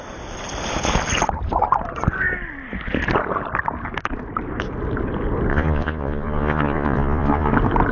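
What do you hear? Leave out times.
Shallow ocean surf heard from an action camera dunked under the water.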